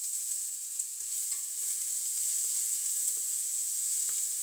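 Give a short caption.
Diced onions dropped into hot oil in a stainless steel pot, sizzling loudly at once and stirred with a spatula.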